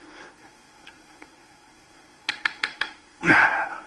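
A hand tool on the motorcycle's rear wheel gives a quick, even run of about five sharp metallic clicks, followed by a short, loud breath from the mechanic.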